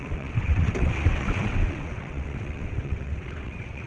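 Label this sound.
wind and waves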